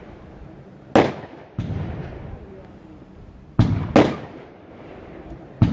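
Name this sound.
fireworks cake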